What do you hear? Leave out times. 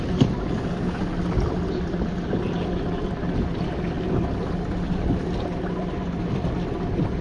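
Steady wind and water noise aboard a small boat, with a low steady hum, and a few light clicks and knocks as a hooked catfish is handled and a lure worked out of its mouth.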